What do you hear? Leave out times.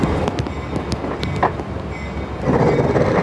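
Railroad passenger coach rolling past close by.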